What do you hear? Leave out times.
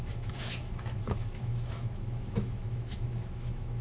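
Steady low hum with scattered faint clicks and taps.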